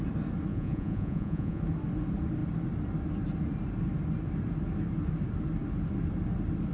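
Steady low drone inside the cabin of a Boeing 767 airliner in flight: engine and airflow noise heard from a window seat, even throughout and strongest in the bass.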